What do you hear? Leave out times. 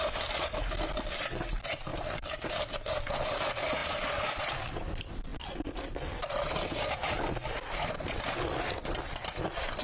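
Metal spoon scraping across a large block of balloon ice: a continuous, loud, rasping scrape.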